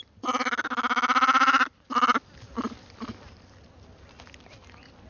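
Vervet monkey calling: a short high chirp, then one long wavering cry lasting about a second and a half, a shorter cry right after it, and a couple of faint ones.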